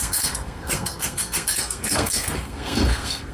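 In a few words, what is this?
scissors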